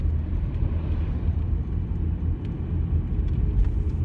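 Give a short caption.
Car driving along a road, heard from inside the cabin: a steady, low engine and tyre noise.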